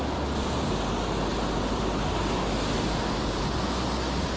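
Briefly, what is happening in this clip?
Surf breaking and washing up a sandy beach, a steady rush of waves, with a low rumble of wind on the microphone.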